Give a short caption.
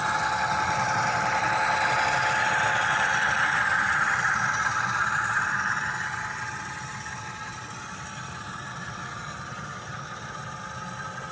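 HO scale model freight train running past on its track, led by a model GP38 diesel locomotive.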